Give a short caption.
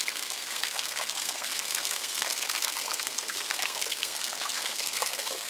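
Birds chirping over running water.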